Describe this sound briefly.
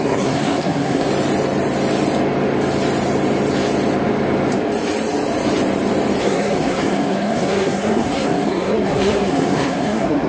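Airbrush spraying primer in a series of hissing passes, with short breaks where the trigger is let off, over a steady motor hum.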